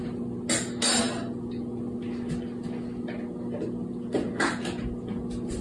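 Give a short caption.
Household knocks and clatter.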